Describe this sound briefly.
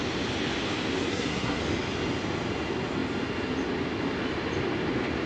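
Steam locomotive moving slowly along the track, heard as a steady noise of its exhaust and running gear.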